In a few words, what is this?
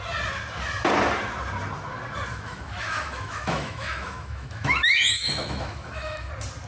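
animal call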